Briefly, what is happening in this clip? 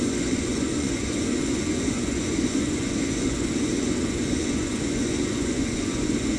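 Steady room tone: an even low hum and hiss with no distinct events.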